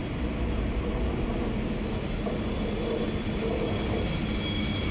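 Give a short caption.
Z 6400 suburban electric train rolling slowly past.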